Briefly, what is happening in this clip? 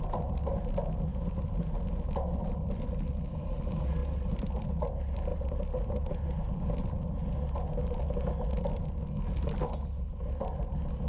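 A bicycle being ridden fast over rough off-road ground: a steady rumble of wind on the microphone and tyres on the surface, with short rattles and knocks from the bike now and then.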